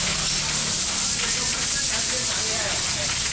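Steady rain: an even, crackling hiss that holds at one level throughout, with people's voices faintly behind it.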